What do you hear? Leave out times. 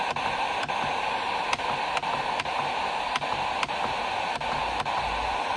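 Sony ICF-SW7600 receiver on FM giving a steady hiss of static from its speaker.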